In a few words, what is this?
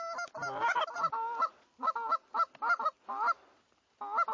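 goose call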